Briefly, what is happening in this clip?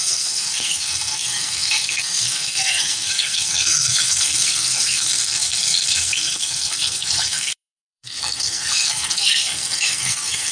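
Chopped tomato and onion sizzling in hot oil in a wok, with a metal spatula scraping and clinking against the pan.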